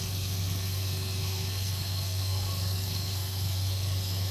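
Truck-mounted carpet-cleaning unit running steadily, heard as an even hiss over a low hum.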